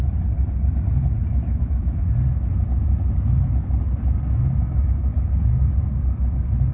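A car engine running steadily, its sound sitting mostly in the low pitches with a slight regular pulsing.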